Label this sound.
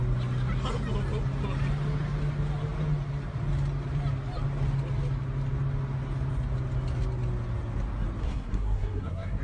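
van engine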